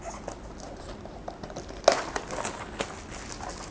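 Clear plastic shrink wrap crinkling and tearing as it is peeled off a trading card booster box, in scattered crackles with the loudest about two seconds in.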